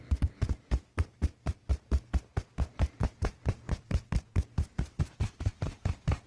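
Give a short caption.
Hands striking a person's back and shoulders in fast percussive hacking massage.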